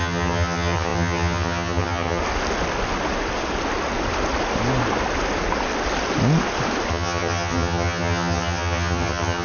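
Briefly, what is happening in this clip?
River water rushing steadily over rocks in a rocky gorge, a continuous even hiss.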